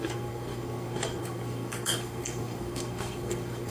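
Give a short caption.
Light clicks and taps of chopsticks and a metal spoon against ceramic bowls during a meal.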